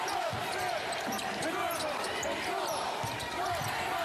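Basketball sneakers squeaking repeatedly on a hardwood court, with a ball being dribbled and arena crowd noise behind.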